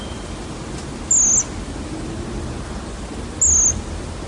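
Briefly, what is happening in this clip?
Common marmoset calling.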